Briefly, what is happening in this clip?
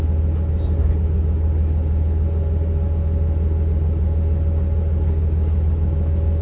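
2007 New Flyer C40LFR transit bus heard from inside the cabin: the engine idles steadily at a stop.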